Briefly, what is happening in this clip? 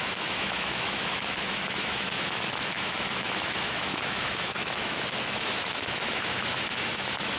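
Pouring rain falling on a lake surface: a steady hiss with many scattered close drop ticks.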